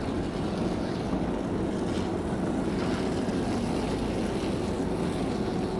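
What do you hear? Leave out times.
Water from a garden hose spraying onto the metal grille and condenser fins of a window air conditioner, a steady splashing rush, with a faint steady hum underneath.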